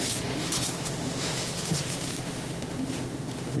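A few light clinks of pennies knocking together as they are picked from a small pile on a cloth towel, over a faint steady low hum.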